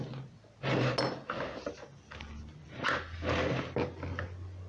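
Screwdriver working at the metal housing of a submersible water pump: scraping with several sharp metallic clicks and clinks.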